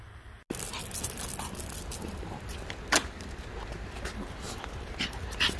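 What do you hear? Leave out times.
A small Maltese dog on a leash panting and giving short whimpers, over a stream of quick clicks and scuffs of steps on paving.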